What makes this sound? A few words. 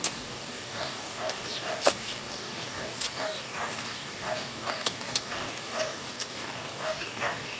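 dog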